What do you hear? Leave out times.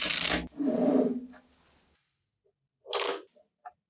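Small metal magnetic balls clicking and clacking as sheets of them are pulled apart, snapped together and pressed into place, in irregular runs of sharp ticks with short pauses.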